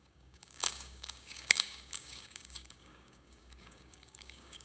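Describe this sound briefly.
Slime being kneaded and stretched by hand, giving an irregular run of sticky crackles and sharp little pops.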